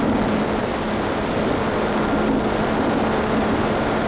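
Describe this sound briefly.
Multiplex FunCub RC model plane in flight, heard from a camera on board just behind the propeller: the electric motor and propeller hum at a steady pitch under loud rushing wind.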